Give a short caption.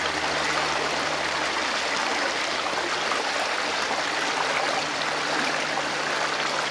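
Shallow water of a small rocky creek running over and between stones, a steady, even sound with no breaks.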